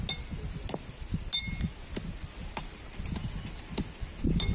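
Metal cookware clinking: about five sharp knocks spread over a few seconds, several ringing briefly.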